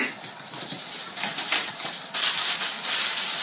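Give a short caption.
A black toy poodle puppy chewing and tugging at a plush toy rat.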